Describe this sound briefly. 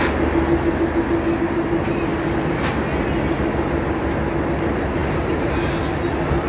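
A passenger train pulling slowly into the station along the platform: a steady rumble and drone of the train running past.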